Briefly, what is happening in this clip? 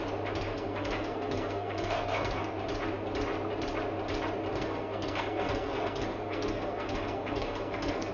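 Metal shaper running, its motor humming steadily and the ram stroking in a regular rhythm as the tool cuts a steel bar.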